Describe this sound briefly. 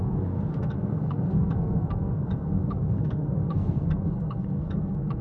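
Cabin sound of a 2015 Range Rover Evoque's 2.0-litre TD4 four-cylinder diesel.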